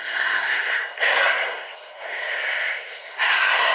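A person breathing close to the microphone: four breaths about a second apart, the loudest near the end, with a faint whistle on the first.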